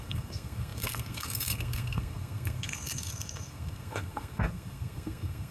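Keys jangling faintly in a hand, in scattered light clinks, then one sharp click just before the end as the Nissan 350Z's driver's door is unlatched and opened.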